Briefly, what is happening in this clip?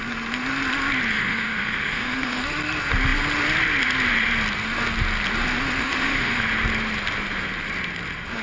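Quad (ATV) engine under way, its pitch rising and falling as it revs.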